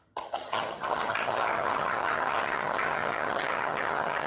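Audience applause: many hands clapping together, setting in about half a second in and holding steady.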